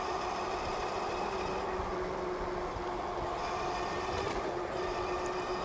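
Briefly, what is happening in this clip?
Super73 RX electric bike's rear hub motor whining at a steady pitch while cruising, under a constant rush of wind on the microphone.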